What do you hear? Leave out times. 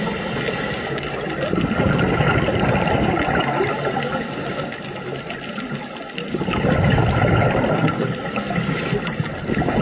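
Underwater sound of a scuba diver breathing through a regulator.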